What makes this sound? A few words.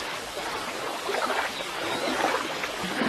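lake waves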